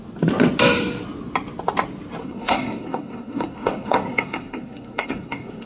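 Light clicks and taps of a replacement circuit board and its MOSFETs being fitted into a welding inverter's case, with a sharper ringing clink about half a second in.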